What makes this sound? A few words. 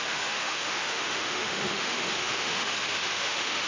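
rain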